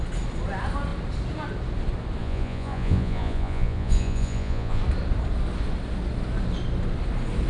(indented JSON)
{
  "title": "Futai St., Taishan Dist., New Taipei City - walking in the Street",
  "date": "2017-05-06 05:37:00",
  "description": "bird sound, Traffic sound, Preparing for market operation, Traditional market",
  "latitude": "25.06",
  "longitude": "121.43",
  "altitude": "13",
  "timezone": "Asia/Taipei"
}